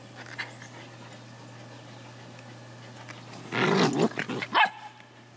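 Miniature Australian Shepherd giving a single short, sharp bark close to the microphone near the end, just after a brief rough, raspy noise.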